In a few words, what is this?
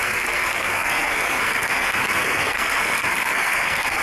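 paper rustling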